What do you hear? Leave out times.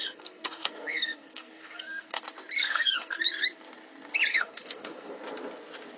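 Plastic panels and hinges of a collapsible storage box squeaking and clicking as they are swung open and snapped into place, in many short high squeaks with sharp clicks between them.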